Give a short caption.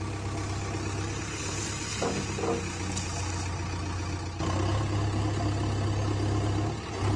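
Steady low rumble of a heavy truck engine running, shifting in level a few times.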